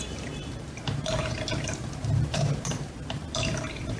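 Metal spoon pressing and scraping wet blended parsley pulp through a fine-mesh metal strainer to squeeze out the juice: faint, irregular scrapes and wet clicks, several a second.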